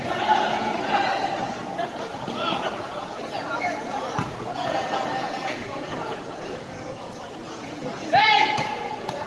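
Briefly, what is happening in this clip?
Sounds of a live basketball game: players and spectators calling out around the court while the ball bounces on the floor.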